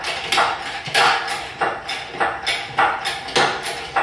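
Hydraulic engine hoist being pumped by hand to lift an engine, each stroke of the pump handle giving a sharp metallic clank with a short ring, about one and a half strokes a second.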